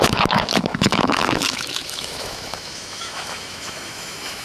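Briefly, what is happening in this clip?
Surf washing over a camera lying underwater among beach stones.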